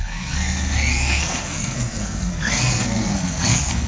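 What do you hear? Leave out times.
Hobao MTX 1/8 electric monster truck on 8S power: its brushless motor whines up and down in pitch through repeated bursts of full throttle, with tyres squealing and scrabbling on concrete.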